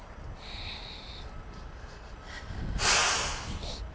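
A person's sharp exhale or snort close to the microphone about three seconds in, heard over a steady low rumble.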